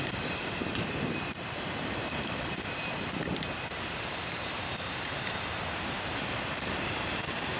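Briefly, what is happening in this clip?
Norfolk Southern freight train rolling past, its autorack cars and boxcars making a steady rumble on the rails.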